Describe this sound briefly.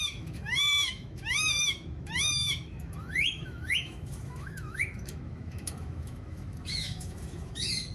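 Green parakeet squawking.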